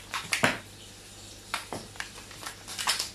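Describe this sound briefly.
Kittens' paws and claws scuffling and tapping on a tiled floor as they play-fight and bat at a wand toy: a few soft, irregular taps and scuffs.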